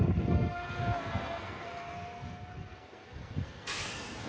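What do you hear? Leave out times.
SNCF TER double-deck electric multiple unit passing along the platform.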